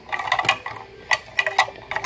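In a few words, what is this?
toy swing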